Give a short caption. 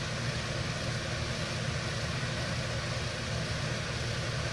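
Steady low mechanical drone from a running machine, with a few faint steady tones over it.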